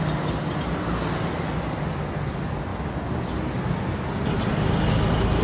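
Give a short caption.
Steady street traffic noise.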